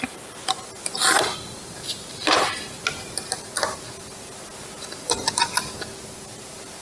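Light, scattered clicks and taps of a small hand tool against the plastic and metal parts of an RC touring car as the rear toe link is adjusted, several in quick succession about three to four seconds in and again a little past five seconds.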